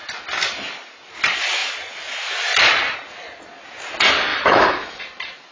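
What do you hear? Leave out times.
Hinged playpen gate panels rattling and knocking as a toddler pushes and shoves against them.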